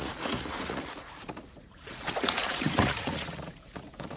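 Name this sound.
water splashing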